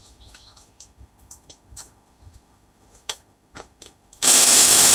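A few light clinks of a wrench and socket on the nut, then, about four seconds in, a cordless impact wrench runs loudly for about a second and dies away as it spins the 5/8 in. nut off the zero-turn mower's front wheel axle bolt.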